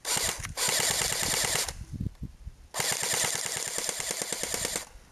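Battery-powered airsoft Thompson M1A1 submachine gun firing on full auto in two bursts of rapid, evenly spaced shots, each about two seconds long, with a short pause between them.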